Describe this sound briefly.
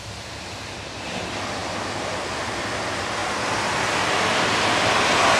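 Water spray from a Belanger Saber touchless car wash hitting the car, heard from inside the cabin.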